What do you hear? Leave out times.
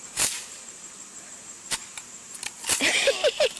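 Sharp clicks and clacks of a shotgun being handled.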